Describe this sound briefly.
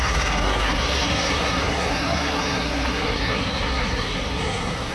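City road traffic.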